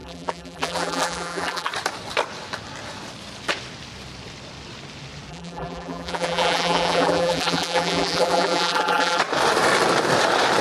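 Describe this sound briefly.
Skateboard wheels rolling over concrete and pavement, broken by sharp clacks from the board.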